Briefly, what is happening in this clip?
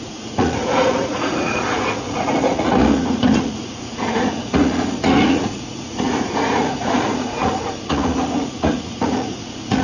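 Frying pan being shifted and swirled on a gas stove's metal grate.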